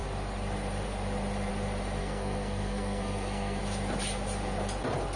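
Indesit front-loading washing machines in a wash tumble: a steady motor hum, with one tone dropping out just before a single thud near the end.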